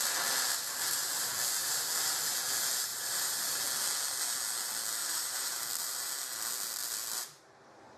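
MIG welder arc on steel, a steady crackling sizzle for about eight seconds that cuts off suddenly near the end as the trigger is released.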